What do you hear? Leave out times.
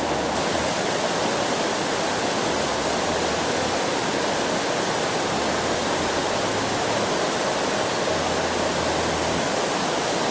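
River water rushing steadily over rocky rapids of white water, a constant even roar of moving water.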